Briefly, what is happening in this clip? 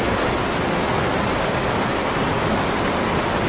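A waterfall rushing: a steady, even noise of falling water with no breaks or changes in level.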